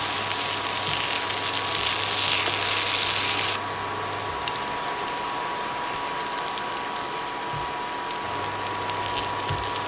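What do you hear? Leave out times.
Butter and olive oil sizzling in a hot frying pan.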